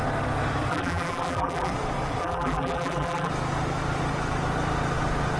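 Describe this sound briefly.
Motorcycle engine running while riding, with wind and road noise.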